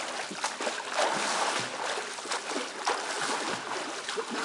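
A swimmer doing head-up front crawl, arms splashing into the water stroke after stroke, over a steady wash of churned water.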